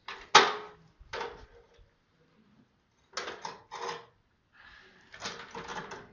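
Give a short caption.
A few separate clunks and scrapes.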